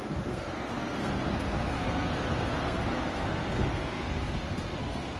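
Heavy ocean surf breaking and washing against the base of a rocky sea cliff: a broad rushing roar that swells over the first couple of seconds, peaks in the middle and slowly fades.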